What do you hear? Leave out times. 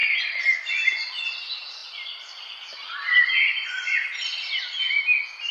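Spring morning chorus of many songbirds singing at once, with overlapping chirps, whistles and trills over a faint steady background hiss.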